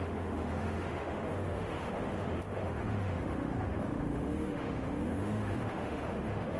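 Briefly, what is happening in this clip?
Snowbike engine, a dirt bike converted with a front ski and rear track, running under load as it rides through deep snow, its revs rising and falling.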